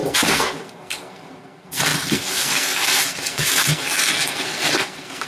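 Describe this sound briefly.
Rustling of a black nylon drawstring helmet bag being worked and pulled off a full-size football helmet by hand, in repeated swells, with a few short knocks as the helmet is handled.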